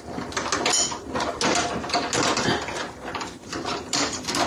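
Stampin' Up! Cut & Emboss die-cutting machine being loaded and run off camera to cut card stock with a metal die: an irregular series of faint clicks, knocks and plastic rubbing.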